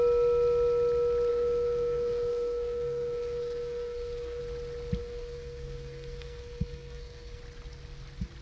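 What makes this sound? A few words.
singing bowl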